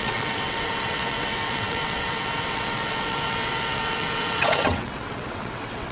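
Small electric water pump humming as water runs from a camper-van sink tap, then cut off about four and a half seconds in with a brief splash as the tap is closed.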